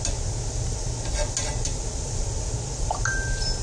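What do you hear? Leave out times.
Pot of baking soda water bubbling on the stove.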